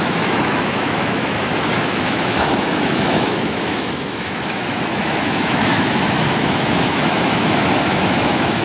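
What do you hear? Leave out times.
Ocean surf.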